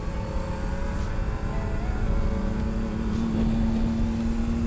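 Superbike engine running steadily at cruising speed, its pitch rising slowly in the second half as it pulls harder, over heavy wind rumble on the rider's microphone.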